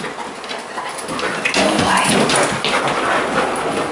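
A bed bug detection dog making small whining noises as it searches at close range, with a sharp click about a second and three-quarters in.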